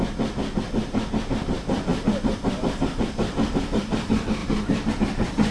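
Steam train running at about 30 mph, heard from a carriage window: a steady hiss and rumble with a quick, even rhythmic pulsing.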